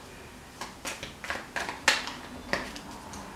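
A deck of oracle cards being handled and shuffled: a string of irregular soft clicks and snaps, the sharpest about two seconds in.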